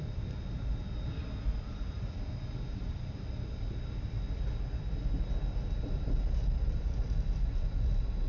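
Tram running along its track: a steady low rumble of wheels and running gear, with a faint steady high whine over it.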